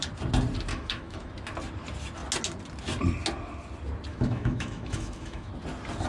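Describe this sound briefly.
Irregular clicks, knocks and clatter of hand tools being handled and worked, with several sharper knocks among them.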